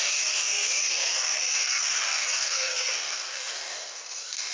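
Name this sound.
vehicle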